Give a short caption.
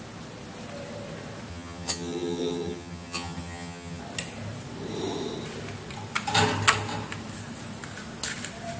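Small metal tweezers clicking and scraping against a fan motor's sleeved leads and stator windings in scattered, irregular taps.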